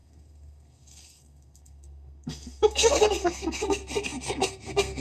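A person bursts into giggling laughter about halfway through, in quick repeated pulses, over a low steady hum.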